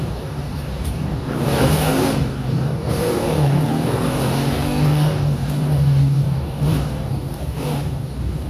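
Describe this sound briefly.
Moving car's engine and tyre road noise: a steady low drone with a hiss over it, and a few brief louder rushes along the way.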